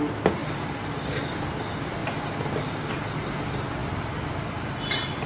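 A spoon clicking twice against a steel saucepan while thick custard is stirred, over a steady low hiss.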